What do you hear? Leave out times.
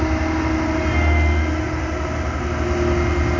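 Diesel engines of a crawler excavator and a single-drum roller compactor running together.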